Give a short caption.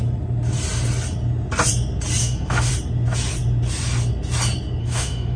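A steady low hum from the refrigeration unit, overlaid with many short, irregular scraping and rubbing sounds.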